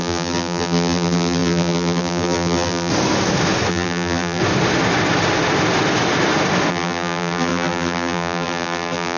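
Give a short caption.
Automatic car wash heard from inside the car.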